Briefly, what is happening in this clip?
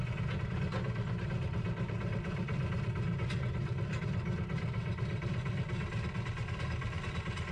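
Lister SR1 single-cylinder diesel engine of a 1979 Smalley 5 mini excavator running steadily while the digger works.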